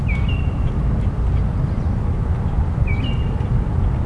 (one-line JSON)
{"title": "Nordheimer Ravine - Walkers in the Nordheimer Ravine", "date": "2020-05-25 18:00:00", "description": "People walking in the Nordheimer Ravine, one of Toronto's ravines made when the last ice age ended and Lake Algonquin drained.", "latitude": "43.68", "longitude": "-79.41", "altitude": "151", "timezone": "America/Toronto"}